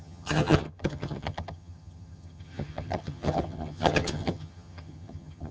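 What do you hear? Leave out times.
Handling noise: irregular clicks, knocks and rustles as a small electrolytic capacitor and multimeter test leads are handled against a clear plastic case.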